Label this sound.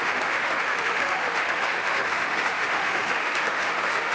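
applause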